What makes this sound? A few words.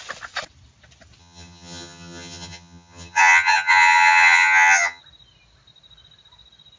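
rooster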